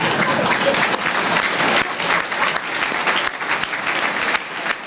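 Audience applauding in a hall, with dense clapping that drops off somewhat after about two seconds and carries on more thinly.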